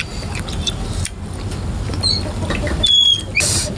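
Close-up crunchy chewing of fresh water apple and cucumber dipped in rujak sauce: a run of sharp little crunches and wet mouth clicks, with a few short high chirps in the background.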